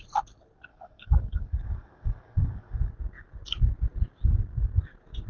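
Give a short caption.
A person chewing pieces of mango and pineapple dipped in shrimp paste, close on a lapel microphone: runs of soft low chewing thumps with small wet mouth clicks in between.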